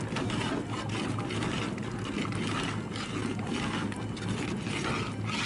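Long metal spatula scraping and stirring mutton frying in onion masala in a large aluminium pot, in quick irregular strokes.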